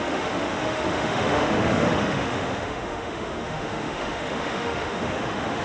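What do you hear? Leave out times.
Mediterranean surf breaking and washing up a beach on a windy day.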